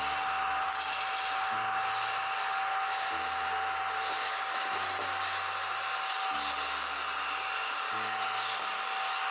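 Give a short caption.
Battery-powered desktop cleaner (Sonic 'Suzy') running with a steady motor whine while its brushes scrub across a cloth mouse pad, a rough rubbing noise.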